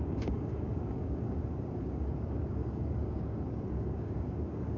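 Steady low cabin noise inside a CRJ-700 climbing after takeoff: airflow and the rear-mounted GE CF34 turbofan engines. A brief click about half a second in.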